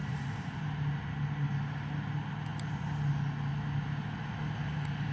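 New Holland CX8.70 combine harvester and Case IH Magnum 335 tractor running side by side at work: a steady, unbroken engine and machinery drone as the combine cuts barley and unloads into the tractor's chaser bin.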